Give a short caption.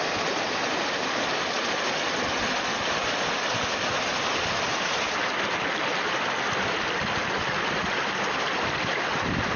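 Water rushing over low rock ledges in a small river waterfall, a steady, even rush.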